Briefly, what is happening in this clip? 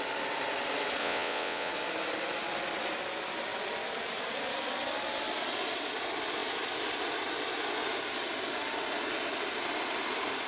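RC Harrier model's small jet turbine spooling up.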